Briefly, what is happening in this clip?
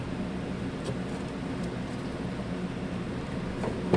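Sharp clicks and knocks of the Sharp EL-160 calculator's parts being handled as it is taken apart.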